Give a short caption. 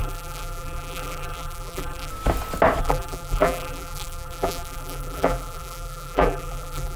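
Silicone spatula stirring and scraping a granulated-sugar lip scrub in a glass bowl: irregular soft knocks and gritty scrapes against the glass as the sugar is worked into the thick base.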